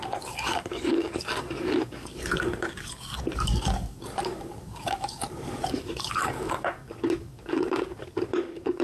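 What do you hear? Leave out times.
Someone chewing and crunching pieces of baked red clay close to the microphone.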